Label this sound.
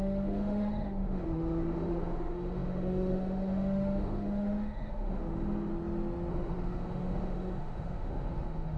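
car engine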